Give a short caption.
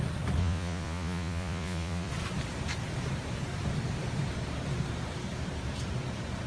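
Steady outdoor background noise with a low rumble, and faint voices of people nearby now and then.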